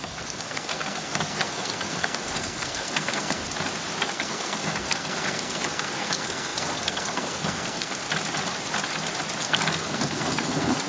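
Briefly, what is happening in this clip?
Steady heavy rain falling during a thunderstorm.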